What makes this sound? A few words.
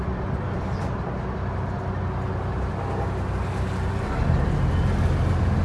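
boat engine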